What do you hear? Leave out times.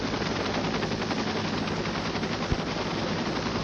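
Helicopter rotor blades chopping rapidly and steadily as the helicopter flies, with a steady low engine hum beneath.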